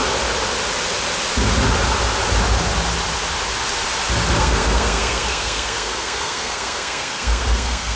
Kiefholzbrücke, Berlin - traffic under bridge, rain
traffic heard under bridge (Kiefholzbrücke)
(Sony PCM D50 internal mics 120°)